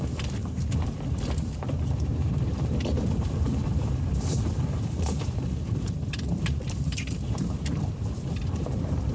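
Road noise heard inside a moving car's cabin: a steady low rumble of tyres and engine, with scattered short knocks and rattles as the car rides over a bumpy road.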